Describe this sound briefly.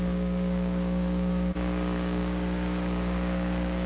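Steady electrical hum with several pitched overtones under a layer of hiss, with no programme sound.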